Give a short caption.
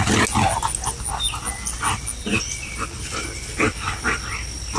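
Two boxer dogs play-fighting, faint.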